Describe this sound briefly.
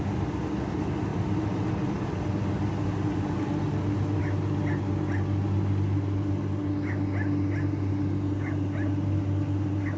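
Kubota DC60 combine harvester running steadily as it cuts rice, its diesel engine and threshing drum making a constant drone.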